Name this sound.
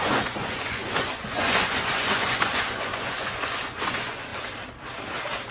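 fabric rustling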